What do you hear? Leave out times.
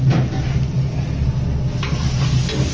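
Oil sizzling in a black iron frying pan as chopped green vegetables fry, with a steel ladle scraping and clinking against the pan as they are stirred, over a steady low hum.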